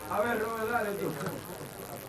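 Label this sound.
voice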